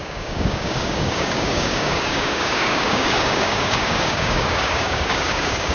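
Ocean waves washing steadily, with some wind buffeting the microphone; the wash swells about half a second in and then holds.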